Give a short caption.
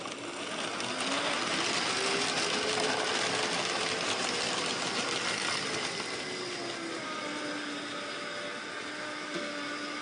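Model railway locomotive running along the track: the whirring whine of its small electric motor with the rattle of the train, the pitch rising and falling.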